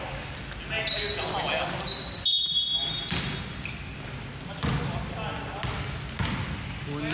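A basketball is bounced a few times on a hardwood gym floor, and sneakers give short high squeaks, the loudest about two and a half seconds in. Indistinct voices echo in the large hall.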